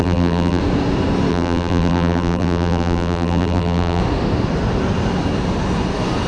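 Steady low rumble of city background noise, a constant mechanical hum with no distinct events.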